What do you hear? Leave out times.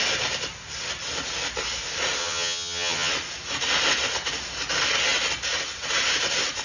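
Air carbon arc gouging on a steel loader bucket, preparing it for a new lip: a loud, crackling hiss of the arc and its compressed-air jet.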